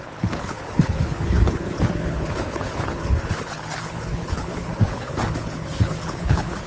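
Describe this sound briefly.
Footsteps of a walker at a steady pace on a dry grass-and-dirt track, over a faint steady low hum.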